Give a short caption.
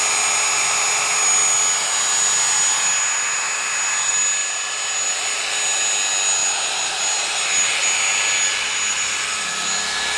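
Hyundai 20 mm SDS Plus rotary hammer running free at full speed in drill-only mode, trigger locked on: a steady electric motor whine.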